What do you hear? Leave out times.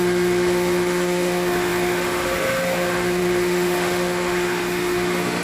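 Plantain-chip production-line machinery running with a steady, loud motor hum, with a few light clicks over it.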